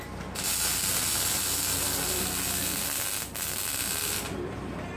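MIG welding arc crackling steadily as a bead is run on steel. It starts about half a second in, breaks off briefly a little after three seconds, resumes, then stops about a second before the end.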